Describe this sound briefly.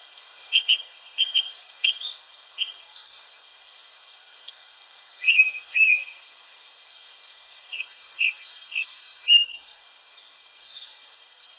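Birdsong.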